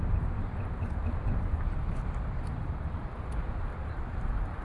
大佳河濱公園, Taipei City - walking in the Park
walking in the Park, Traffic Sound, Sound from highway, Holiday, Sunny mild weather, Birds singing, Binaural recordings, Zoom H4n+ Soundman OKM II